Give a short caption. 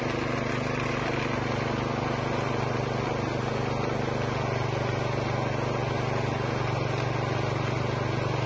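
Chicken meat and bone grinder running steadily under its motor, a constant hum while it minces chicken into the bucket.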